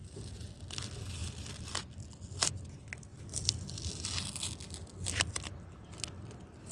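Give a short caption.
Masking tape being peeled off a freshly spray-painted car body panel, in a run of short crackling rips.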